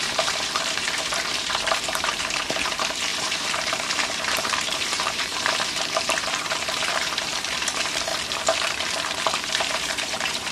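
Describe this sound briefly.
Chicken deep-frying in hot oil in an aluminium wok: a steady sizzle thick with small crackles from the bubbling oil.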